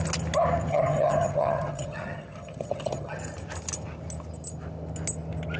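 Dog making short vocal sounds during a tug-of-war on a rope toy, four in quick succession about half a second in. Later there are a few light clicks and clinks.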